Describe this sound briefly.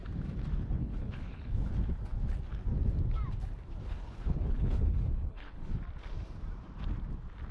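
Footsteps on gravel, with gusts of wind rumbling on the microphone.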